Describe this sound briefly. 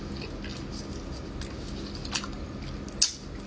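Wet mouth smacks and sucking sounds from eating a piece of soft stewed fish, with a few short sharp clicks of the lips.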